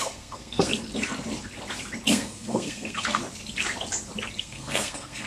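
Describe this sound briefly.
Water from a hand-held hose sprayer splashing over a beagle's coat and into a plastic tub, in irregular splashes and trickles.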